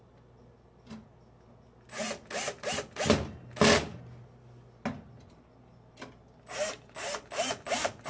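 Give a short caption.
Screws being tightened into a gas range's control panel.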